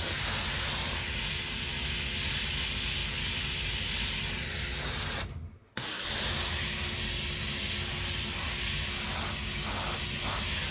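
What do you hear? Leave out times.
Steam cleaner lance hissing steadily as its low-pressure steam jet blasts moss off a cracked concrete otter garden ornament, with a low steady hum underneath.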